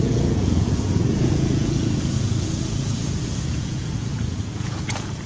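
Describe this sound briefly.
A motor vehicle's engine running, a low steady rumble that fades gradually.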